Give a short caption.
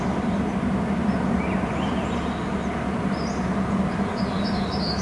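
Steady low hum and noise from an outdoor nest camera's microphone.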